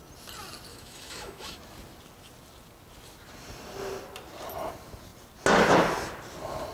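Metal parts being worked by hand on a Borg-Warner 1356 transfer case's output shaft while a retaining ring is removed: light scrapes and rubs, then a short loud scrape a little over five seconds in and a smaller one near the end.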